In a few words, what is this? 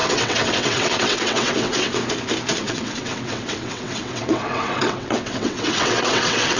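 shaving brush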